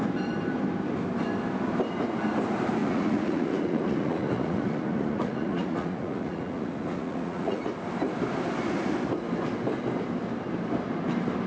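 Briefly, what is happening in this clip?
NJ Transit Comet passenger coaches rolling past at close range: a steady rumble of steel wheels on rail, with clicks as the wheels cross rail joints.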